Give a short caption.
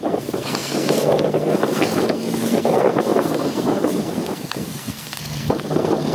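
Wind buffeting the microphone in repeated gusts, over the low, steady hum of a GAZelle van's engine as it drives across the grass.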